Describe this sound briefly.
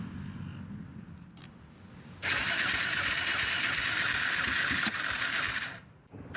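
Motorcycle engine running.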